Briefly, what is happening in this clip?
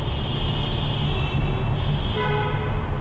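Vehicle horns honking in a road tunnel, heard from inside a moving car over the steady rumble of traffic and tyres.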